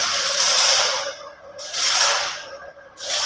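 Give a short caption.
Stick arc welding on mild steel.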